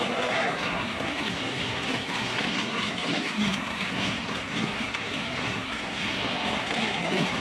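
Battery-powered TrackMaster-style toy engines, Thomas and Percy, running on plastic track: a steady whir of small electric motors with the wheels rattling over the track.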